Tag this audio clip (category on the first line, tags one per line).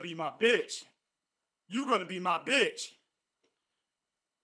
Speech > Solo speech
combat
enemy
fighting
gasp
goon
Henchman
punch
thug